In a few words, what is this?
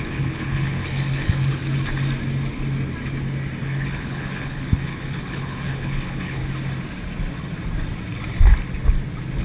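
boat engine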